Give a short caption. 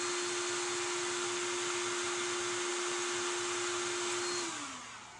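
Cordless power tool spinning a socket on a tractor wheel nut, running with a steady high whine.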